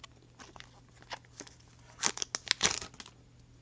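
Foil booster-pack wrapper being torn open and crinkled by hand: scattered sharp crackles, loudest in a cluster between two and three seconds in.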